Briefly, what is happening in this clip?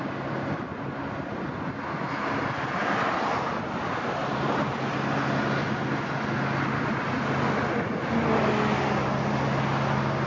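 EMD diesel freight locomotive hauling a train of refrigerated containers.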